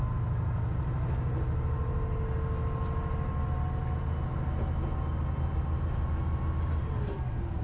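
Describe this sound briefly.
Diesel railcar running along single track with a low, steady engine drone; the engine's pitch climbs slowly as it pulls.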